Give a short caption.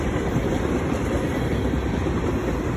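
Freight cars of a Norfolk Southern mixed freight train, tank cars and autoracks, rolling past steadily: a constant rumble of steel wheels on rail with clickety-clack over the rail joints.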